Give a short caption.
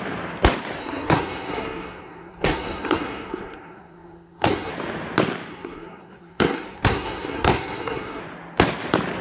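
A 19-shot, 20 mm tube consumer firework cake (BOST C2-B143 'Blue Jewel') firing.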